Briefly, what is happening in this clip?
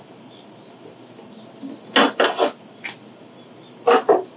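Light knocks and clicks as a metal concealed hinge and a steel square are handled and set against a wooden cabinet door. They come in three quick clusters.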